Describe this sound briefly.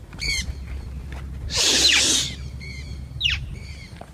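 Parrots (an Alexandrine parakeet and a sun conure) calling.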